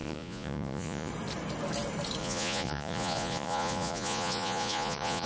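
Kitchen faucet running into a stainless steel sink while dishes are rinsed by hand, with a knock about three seconds in.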